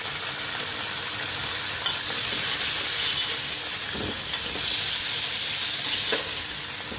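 Raw mutton pieces sizzling as they fry in hot ghee with golden onions in a pressure cooker: a steady hiss that swells a little in the middle. Three light clicks of a metal slotted spatula against the pot come at about two-second intervals.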